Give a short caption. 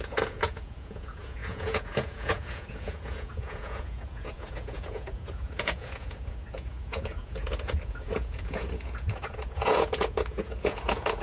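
Handling noise from a dual-socket ASRock server motherboard being shifted about on anti-static foam: scattered light clicks and rustling.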